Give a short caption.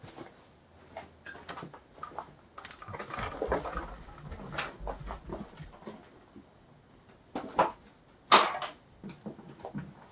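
Scattered clicks, knocks and a few heavier thumps of upright vacuum cleaners being handled, wheeled off and set down on a carpeted floor, with footsteps; no vacuum motor is running.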